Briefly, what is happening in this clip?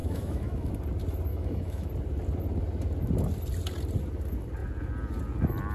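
Cattle lowing as working dogs move the mob, over a steady low rumble.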